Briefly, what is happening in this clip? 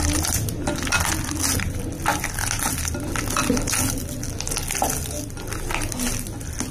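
Soft, sticky maida (refined flour) dough being squeezed and kneaded by hand in a glass bowl: a continuous, irregular crackle of short, sharp squelching sounds, mostly high-pitched.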